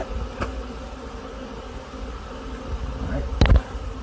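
Steady low buzzing hum, with one sharp click near the end.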